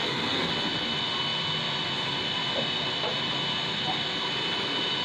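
Steady running noise of bakery machinery: an even rush with a thin high whine over it, and a few faint clatters about two and a half seconds in.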